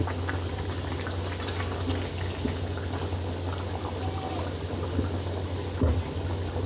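Sabudana vadas deep-frying in hot oil in a kadhai: a steady bubbling sizzle with small crackles, the oil still bubbling hard in the early stage of frying before the vadas are turned. A single knock about two-thirds of the way through.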